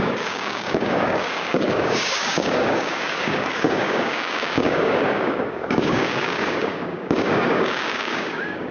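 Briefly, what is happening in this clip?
New Year's Eve fireworks going off continuously: a dense, unbroken run of bangs and crackling.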